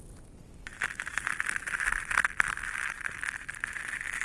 Mas-d'Orcières, France - Granite gravels
The Lozere mounts. This desertic area is made of granite stones. It's completely different from surroundings. Here, I'm playing with the gravels. It screechs a lot and you won't find this kind of sounds in the other Cevennes mountains.
April 2016